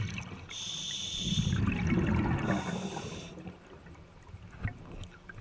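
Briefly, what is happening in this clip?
Scuba diver breathing through a regulator underwater: several breaths, each a hissing inhale and a rumbling burst of exhaled bubbles, with scattered small clicks.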